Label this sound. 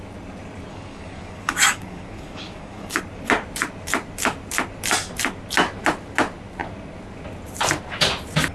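knife chopping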